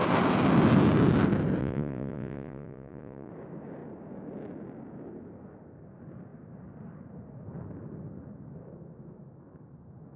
Sound effects > Vehicles
F22 Fighter Jet Flyover
F22 flyover recorded at the air force academy.
fighter-jet, plane, F22, aviation, jet, flying, aircraft, aeroplane, Air-force, flyover, fighter, airplane, military